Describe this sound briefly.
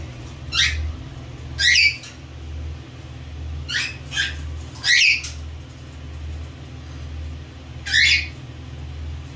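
Cockatiel giving short, sharp chirps, about a dozen spread out, a few of them much louder than the rest, over a low steady hum.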